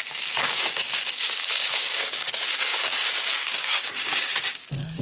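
Plastic bubble wrap crinkling and rustling as hands unfold it, a dense steady crackle that eases near the end.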